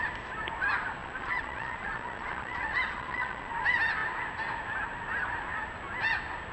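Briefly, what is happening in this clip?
A large flock of geese calling continuously, many honks overlapping into a steady clamour.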